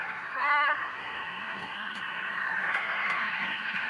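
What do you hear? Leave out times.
Diesel multiple unit engine sound from a LokSound DCC sound decoder, played through the small speaker of an OO gauge AEC railcar model as it runs.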